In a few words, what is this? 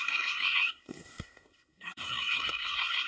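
doorbell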